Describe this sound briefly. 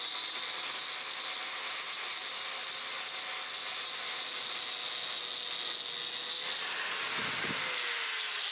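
Angle grinder with a flap disc running and grinding rust off a steel axe head: a loud, steady grinding hiss over the motor's whine.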